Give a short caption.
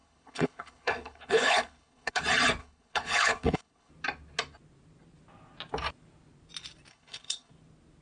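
Steel parts of a spokeshave scraping and rubbing against each other as a flat blade piece is worked against the steel square-tube body, in several short bursts with small metallic clicks between them.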